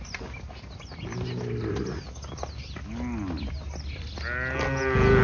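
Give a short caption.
Village cattle mooing as the herd walks.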